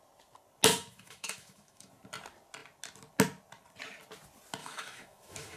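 Plastic Lego bricks clicking and clattering as they are picked up and pressed onto Lego plates on a wooden tabletop: two sharp clicks, about a second in and about three and a half seconds in, with smaller scattered clicks between.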